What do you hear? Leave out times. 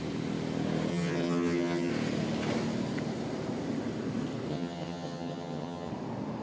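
A motor engine passing by.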